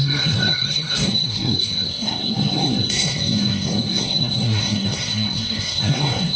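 Eerie soundtrack drone: a steady high-pitched whine held over a low, churning rumble, with a brief hiss about three seconds in.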